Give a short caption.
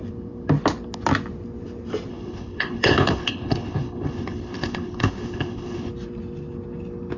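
Electric kitchen blender grinding mango sour.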